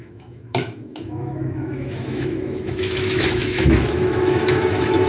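Two sharp clicks about half a second in, then the steady mechanical hum of the egg incubator growing louder, with one heavy thump about three and a half seconds in.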